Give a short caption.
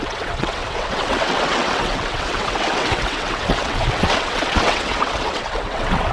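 Spring runoff water rushing along a stream, a steady hiss of flowing water.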